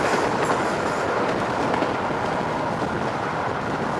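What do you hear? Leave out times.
Passenger train running at speed, heard from a coach window: a steady rush of wheels on the rails and air going past, with a faint steady whine.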